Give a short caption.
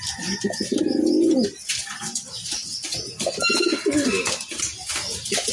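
Racing pigeon cocks cooing.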